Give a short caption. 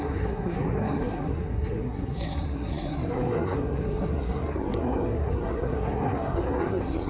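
Outdoor city-park ambience: a steady low rumble of distant traffic with a faint murmur of voices, and short high chirps now and then.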